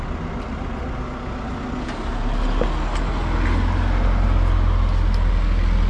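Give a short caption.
BMW S1000RR's inline-four engine running as the motorcycle pulls up close and idles.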